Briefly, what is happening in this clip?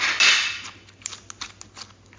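Slime being squeezed and peeled out of a flexible plastic mould: rapid wet crackling and clicking.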